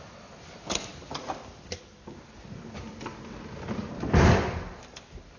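Light clicks and knocks from a tall pull-out kitchen pantry cabinet being handled, then a loud bang with a short ring as it is pushed shut about four seconds in. A second, shorter thump follows near the end.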